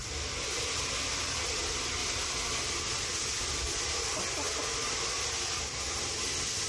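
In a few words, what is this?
chicken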